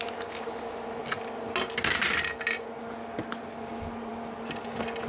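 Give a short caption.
Scattered clicks, taps and clatter of hard plastic and metal parts as a Kreg edge guide, its screws and an aluminium rail are handled on a workbench.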